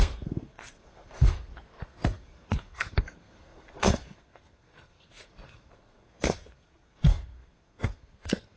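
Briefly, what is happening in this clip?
Firewood being chopped with an axe: a dozen or so sharp, irregular strikes, some much louder than others, with short pauses between them.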